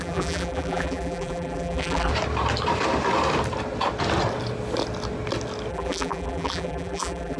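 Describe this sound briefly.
A person chewing and biting crunchy fried chicken close to the microphone.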